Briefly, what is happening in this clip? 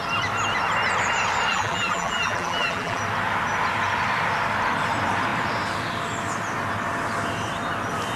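Waterbirds calling over a steady outdoor background, with rapid runs of short repeated calls early on and scattered chirps from smaller birds later. A faint steady hum runs underneath.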